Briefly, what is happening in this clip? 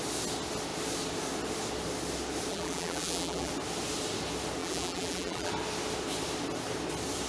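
Chalkboard being wiped with an eraser: a steady scrubbing hiss made of many quick back-and-forth strokes over the chalk surface.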